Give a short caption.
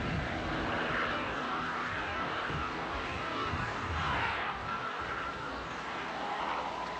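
Steady aircraft engine noise on an airfield, with people's voices in the background.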